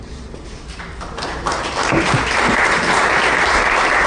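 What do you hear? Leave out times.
An audience applauding: a few scattered claps.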